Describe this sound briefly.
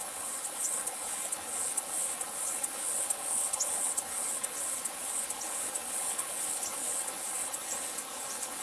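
Insect chorus: a steady, high-pitched, rapidly pulsing buzz, with short high falling chirps scattered through it.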